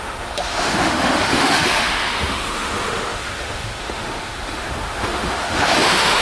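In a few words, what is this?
sea waves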